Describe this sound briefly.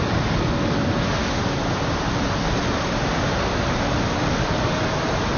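Electric motor and propeller of an FPV fixed-wing RC plane whining steadily under loud wind rush on the onboard camera's microphone.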